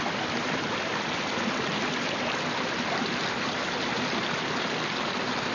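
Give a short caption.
Small mountain stream rushing steadily over rocks in little cascades.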